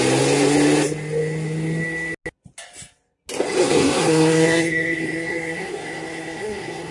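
Preethi mixer grinder running, its steel jar grinding soaked urad dal into thick vada batter. The motor whines up to speed, runs about two seconds, stops for about a second, then spins up again and runs on steadily.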